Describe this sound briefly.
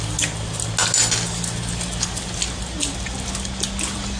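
A few light clinks and knocks of crockery and cutlery on a table.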